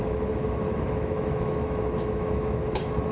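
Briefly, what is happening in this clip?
NS electric train running at steady speed, heard from the cab: an even rumble of wheels on rail with a constant hum held at one pitch.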